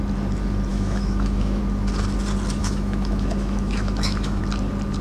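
Husky nibbling a pear with its front teeth: faint, scattered small crunches and wet licks, most of them between about one and a half and four and a half seconds in. A steady low hum runs underneath.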